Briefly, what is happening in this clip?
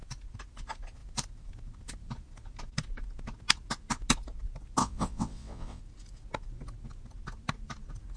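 LEGO bricks clicking and snapping together as a BrickHeadz llama is built by hand, with many short sharp clicks and small plastic clatters.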